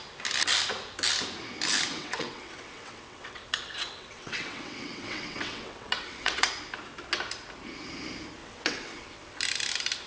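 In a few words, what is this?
ratchet wrench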